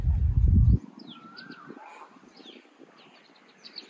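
A low rumble on the microphone for about the first second, cutting off suddenly, then birds chirping and singing in the background, with one whistled phrase that rises and falls.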